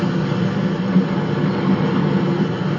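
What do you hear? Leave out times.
GE B23-7 diesel locomotive running with a steady low engine drone, heard from a TV speaker.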